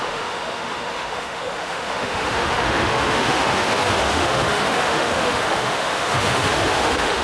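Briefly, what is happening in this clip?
Sea surf washing on the shore, swelling and easing in slow surges.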